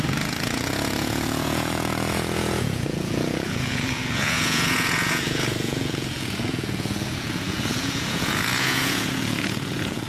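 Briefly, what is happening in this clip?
Off-road motorcycle engines revving hard on sand, their pitch climbing through each gear and dropping at each shift, over and over as bikes pass.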